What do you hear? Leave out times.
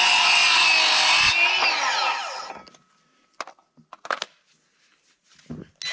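Cordless circular saw running and cutting a board.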